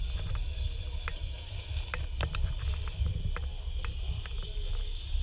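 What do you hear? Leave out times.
A steady low rumble and faint hiss, with scattered small sharp ticks and crackles at irregular intervals.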